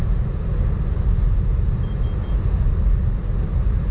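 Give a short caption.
Steady low rumble of road, tyre, wind and engine noise inside the cabin of a 2018 Mitsubishi Pajero Sport cruising at highway speed.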